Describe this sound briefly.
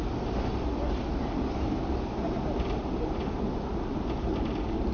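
Hong Kong double-decker electric tram running along its track, heard from on board: a steady low rumble of wheels and running gear, with scattered sharp clicks and knocks.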